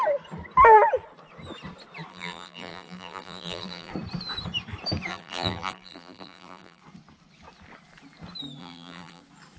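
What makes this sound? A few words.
dog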